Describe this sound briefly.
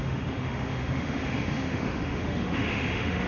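Road traffic passing below on a busy street.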